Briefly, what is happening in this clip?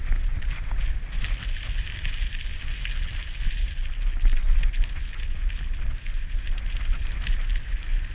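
Wind buffeting the microphone during a bicycle ride, a heavy uneven rumble, over the hiss of tyres rolling on a wet path and small clicks and rattles from the bike.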